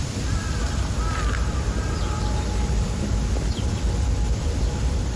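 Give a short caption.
Outdoor ambience.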